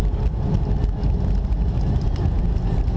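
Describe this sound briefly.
Cabin noise of a Boeing 737-800 slowing on the runway after touchdown: a steady low rumble from the wheels and airframe, with the CFM56 engines' hum and faint whines that slowly fall in pitch.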